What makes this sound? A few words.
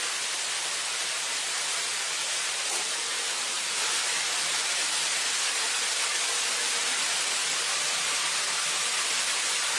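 river water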